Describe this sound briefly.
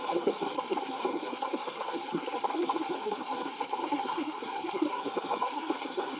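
Electric kettle heating water from cold with its lid off: a steady, dense hiss and crackle as steam bubbles form on the hot heating element, well before the water reaches the boil.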